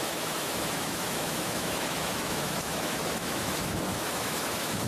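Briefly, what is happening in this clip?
Heavy downpour in a thunderstorm: a dense, steady hiss of rain.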